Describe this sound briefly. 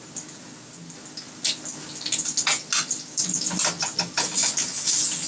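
Slices of hickory-smoked ham sizzling in a frying pan as they brown, with sharp taps and clinks of a fork against the pan as the slices are laid in and moved about.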